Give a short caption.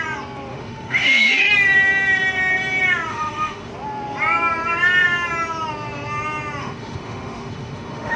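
Two domestic cats yowling at each other in an aggressive standoff.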